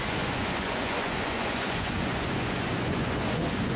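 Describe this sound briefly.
Mississippi River whitewater churning below St. Anthony Falls, in high spring flow from snowmelt: a loud, steady rush of water.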